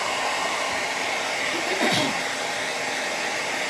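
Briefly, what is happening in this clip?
Handheld hair dryer blowing steadily, drying a freshly brushed-on gloss clear coat on a painted ceramic piece.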